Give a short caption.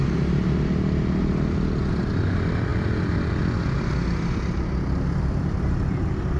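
Steady running noise of a motorbike underway at city speed: the engine running with road noise, no sudden events.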